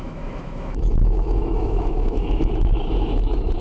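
Steady low road and engine rumble of a moving car picked up by a dashcam, with wind noise on the microphone. About a second in it shifts abruptly to a louder, deeper rumble.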